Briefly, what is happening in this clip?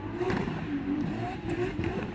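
A car engine revving.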